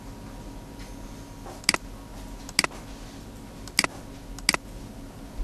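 Computer mouse button clicking five times, single sharp clicks roughly a second apart, ticking checkboxes in a list.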